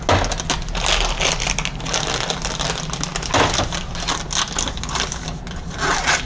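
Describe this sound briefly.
Ink cartridge packaging being handled and opened: scattered light knocks and taps of small cardboard boxes.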